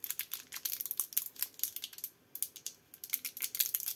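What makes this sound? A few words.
candy wrapper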